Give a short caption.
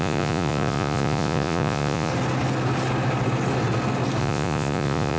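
Two-stroke snowmobile engine running steadily while the sled travels along a trail, heard from on board.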